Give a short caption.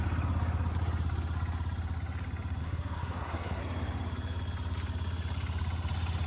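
Honda Gyro Canopy's water-cooled four-stroke single-cylinder engine idling steadily, running evenly: the seller calls the engine in good condition.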